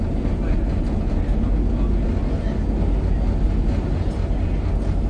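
Tyne and Wear Metrocar (Class 994) running along the track, heard from inside the front of the car: a steady low rumble of wheels on rails.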